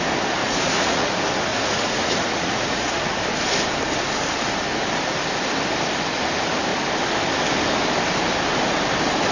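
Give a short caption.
Sea surf washing against the shoreline rocks: a steady rushing noise.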